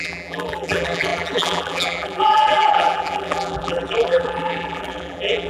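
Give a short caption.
Badminton rally in a large hall.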